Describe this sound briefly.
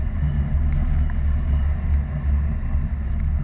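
Wind rushing over a camera microphone in paraglider flight: a loud, steady low rumble of buffeting air, with a faint wavering high whistle on top.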